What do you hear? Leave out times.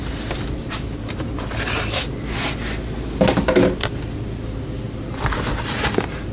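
Indoor handling noises: rustling, scattered clicks and a few sharper knocks as a handheld camera and objects are moved around, over a low steady hum.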